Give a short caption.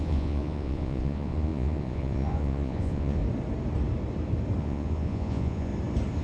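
A passenger train of LHB coaches rolling in along the platform: a steady rumble of wheels on rail, with a few sharp clicks.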